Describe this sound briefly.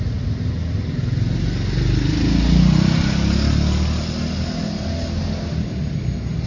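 Road traffic rumbling steadily.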